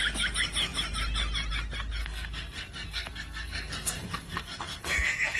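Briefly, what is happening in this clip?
Laughter in quick, repeated high-pitched pulses.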